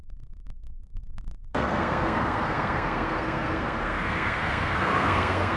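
Road traffic: a steady outdoor wash of passing cars that cuts in suddenly about two seconds in, after a low muffled rumble, and swells a little near the end as a car goes by.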